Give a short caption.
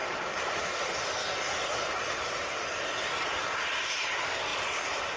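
Steam locomotive hauling a train of carriages, its exhaust beating in a rapid, steady chuff, with clickety-clack from wheels over the rail joints.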